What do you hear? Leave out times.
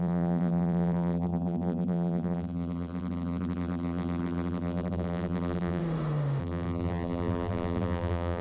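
Kia Elan's 1.8-litre four-cylinder engine pulling on a chassis dynamometer, heard from inside the cabin.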